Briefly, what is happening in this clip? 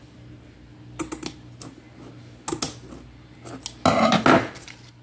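Kitchen scissors clicking and snipping at a plastic seasoning sachet, a few sharp separate clicks.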